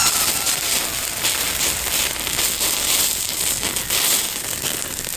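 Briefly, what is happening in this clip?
An open wood fire crackling and popping, with fat dripping from the roasting bird into the flames.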